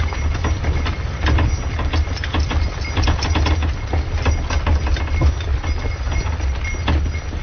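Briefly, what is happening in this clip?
A horse-drawn vehicle rolling behind a walking team, rattling and clacking continually over a steady low rumble.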